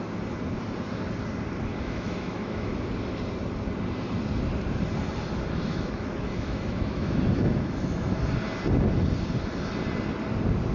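Steady low rumble of distant engine noise, swelling briefly a few times in the second half.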